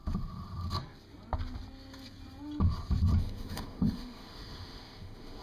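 A series of irregular dull knocks and bumps, about eight, the loudest a quick cluster two and a half to three seconds in: objects being handled and set down on a workbench.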